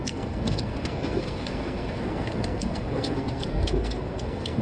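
Steady rush of wind and surf at a beach, with irregular sharp clicks, several a second.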